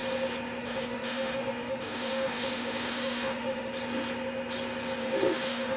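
A series of hissing blasts of compressed air, some short and one about a second and a half long, blowing wet alcohol ink across a porcelain egg and lifting off loose gold.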